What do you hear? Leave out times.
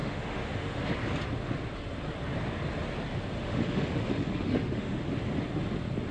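Vehicle driving on a dirt road in strong wind.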